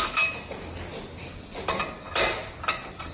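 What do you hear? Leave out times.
Metal clinks and clanks from a Ford 9N tractor engine block on a rotating engine stand being handled, with a few sharp knocks.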